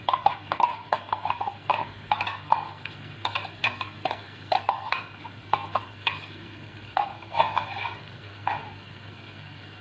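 A steel spoon scraping and tapping ground garlic, ginger and green chilli paste out of a small container into a pot of frying chicken: a quick, uneven run of clicks and knocks, some of them ringing briefly. They stop about eight and a half seconds in, leaving faint frying and a low hum.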